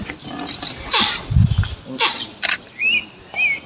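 Short, sharp animal cries, several falling steeply in pitch, with a low thud about halfway through and two brief wavering chirps near the end.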